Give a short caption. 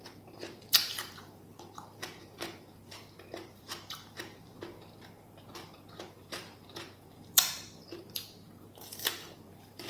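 A person biting and chewing raw cucumber.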